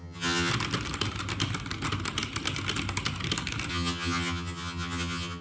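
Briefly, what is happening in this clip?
Typing on an RK61 60% mechanical keyboard with Cherry MX Red linear switches.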